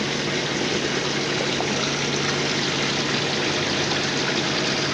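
Steady loud rushing noise of factory-floor machinery in an induction-furnace shop, with a steady low hum underneath.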